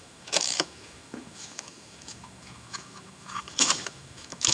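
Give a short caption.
Mechanical clicks and clacks from a Mamiya RZ67 medium format film camera being worked by hand.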